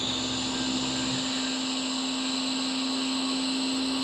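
Hot air rework station blowing onto a phone logic board to reflow a replacement touch IC: a steady fan hum with a high whine over a hiss.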